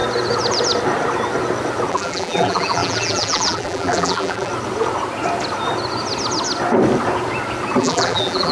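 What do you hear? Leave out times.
Small birds chirping and calling all around: a steady chatter of short chirps.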